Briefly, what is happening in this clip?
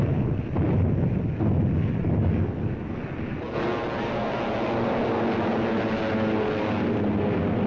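Propeller aircraft engines on an old film soundtrack.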